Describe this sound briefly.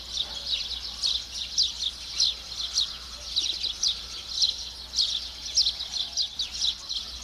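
A dense chorus of small birds chirping and tweeting, many high quick calls overlapping without a break.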